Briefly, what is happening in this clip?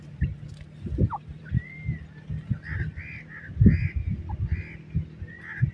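Grey francolins calling.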